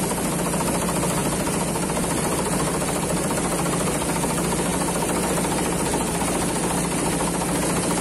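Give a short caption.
Thai Seng Yont rice combine harvester working at full run while cutting rice: its engine and header machinery make a loud, steady drone with a continuous rapid mechanical clatter.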